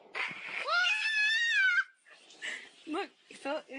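A young child screaming, one high-pitched shriek that rises and is held for nearly two seconds. After a short pause come several shorter, lower cries or shouted sounds.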